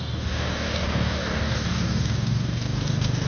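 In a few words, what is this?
engine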